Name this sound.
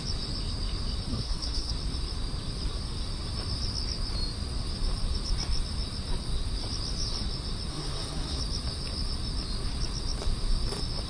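insects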